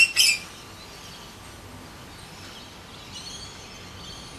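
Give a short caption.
Rainbow lorikeet calling.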